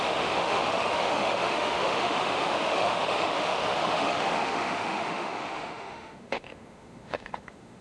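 River water rushing over a rock ledge in small rapids, a steady loud rush that fades out about five and a half seconds in. It is followed by a few short, sharp clicks.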